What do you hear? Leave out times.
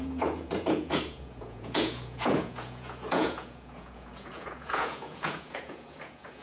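Drop-and-lock laminate flooring planks being fitted by hand.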